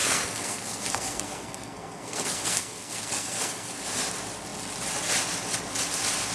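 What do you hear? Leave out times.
Packing materials being handled, with continuous rustling and crinkling of plastic and paper. A faint steady hum runs underneath.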